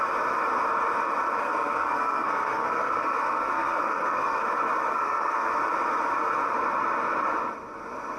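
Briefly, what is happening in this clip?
Camp Chef Mountain Series Stryker gas-canister stove burner running at full flame, a steady, loud roaring hiss as it heats its pot of water.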